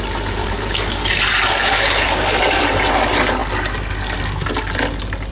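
A thin gram-flour and lassi mixture poured from a bowl into a pot of fried masala: a loud rushing pour that lasts about two seconds and then tapers off, followed by a couple of sharp clicks.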